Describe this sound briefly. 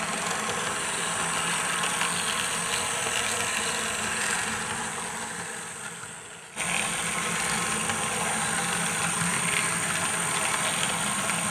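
Märklin H0 model electric locomotive running on the track.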